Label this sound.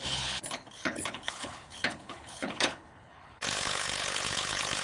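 cordless ratchet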